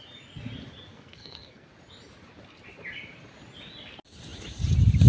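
Small birds chirping faintly over a quiet background. About four and a half seconds in, the sound cuts and a loud, low, gusting rumble sets in.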